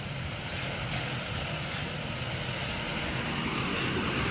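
Low rumble of a vehicle, steady and growing gradually louder.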